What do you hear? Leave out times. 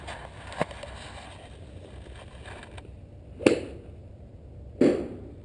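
Golf club striking a ball off a driving-range mat.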